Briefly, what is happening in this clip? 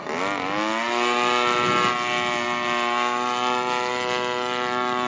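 DA-35 single-cylinder two-stroke gasoline engine and propeller of a large radio-controlled Yak 54 aerobatic plane, the pitch rising and falling with throttle through the manoeuvres.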